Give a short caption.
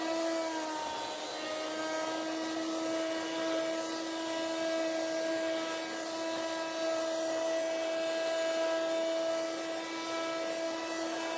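Cordless rechargeable vacuum cleaner's motor running with a steady high whine as it is tried on a puddle of spilled water.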